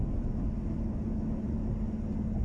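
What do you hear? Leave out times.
Steady engine and tyre rumble of a moving car, heard from inside the cabin.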